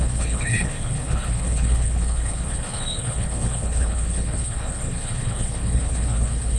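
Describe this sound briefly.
Outdoor summer ambience: a steady low rumble under a constant high insect buzz.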